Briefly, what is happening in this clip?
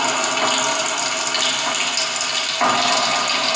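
Experimental ambient sound piece built from kitchen sounds (popping candy, a knife, a straw, altered kitchen utensils): a dense hissing, crackling wash like running water.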